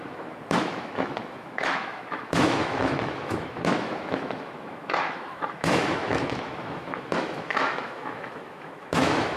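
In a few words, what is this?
fireworks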